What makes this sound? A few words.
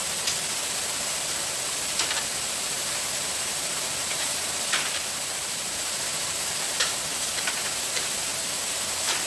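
bamboo knocking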